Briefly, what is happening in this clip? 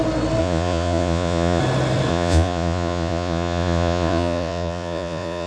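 JCB 3DX backhoe loader's diesel engine working under hydraulic load, its pitch rising and falling as it digs and lifts the bucket.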